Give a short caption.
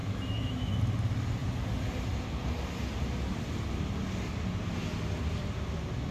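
Road traffic driving through floodwater: vehicle engines rumbling and tyres hissing and splashing through standing water.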